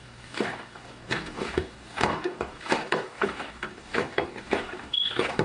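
Hand-cranked Wonder Clean laundry drum being turned with clothes and water inside, giving irregular knocks and thuds about twice a second as the plastic drum and its stand rock on the table. There is one brief squeak a little past four and a half seconds in.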